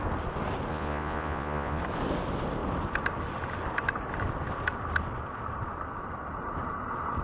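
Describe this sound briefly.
Wind rushing over the microphone and fat tires rolling on pavement as an e-bike is ridden.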